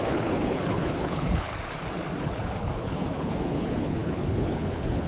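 Sea surf breaking and washing up a pebble beach in a steady wash, with wind buffeting the microphone.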